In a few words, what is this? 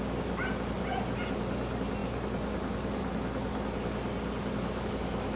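dog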